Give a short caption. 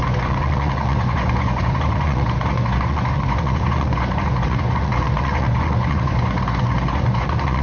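Cammed fifth-generation Chevrolet Camaro SS's 6.2-litre V8, with a Texas Speed stage 4 camshaft and full bolt-ons, idling steadily with no revs.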